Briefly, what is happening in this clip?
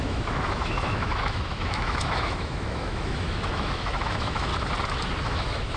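Wind rushing over the camera microphone while a downhill mountain bike rolls fast over dry dirt, its tyres and frame giving a steady rumble and a few light rattles.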